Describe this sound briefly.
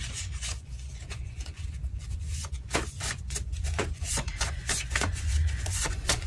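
Tarot cards being shuffled by hand.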